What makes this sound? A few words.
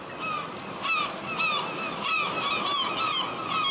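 bird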